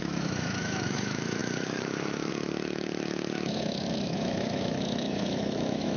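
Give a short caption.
Racing lawn mower engines running hard, their pitch rising and falling as the mowers accelerate and ease off.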